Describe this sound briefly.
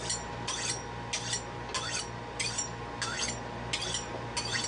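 Kitchen knife being honed on a steel rod.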